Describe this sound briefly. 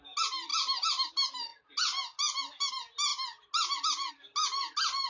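Puppy squealing: quick high-pitched squeaks, each rising and falling in pitch, in rapid runs of three or four with short gaps between.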